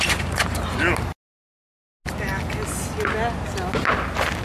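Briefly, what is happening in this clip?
Pickleball rally: sharp, irregular pops of paddles striking the plastic ball, with ball bounces on the hard court and footsteps.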